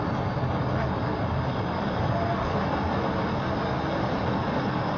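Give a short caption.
Police car driving at speed in a pursuit: steady engine and road noise heard from inside the car.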